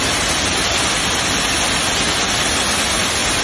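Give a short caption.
Steady, even rush of water from a small waterfall pouring over rocks into a stony streambed.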